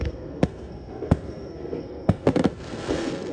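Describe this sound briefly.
Fireworks display.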